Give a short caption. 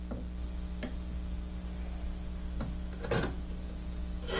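A handful of short, sharp clicks and crunches as a chisel is pressed down through a wooden guitar binding strip.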